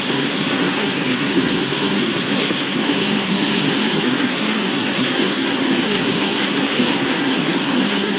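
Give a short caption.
Steady ambient nature soundscape: an even rushing background with faint, scattered bird chirps.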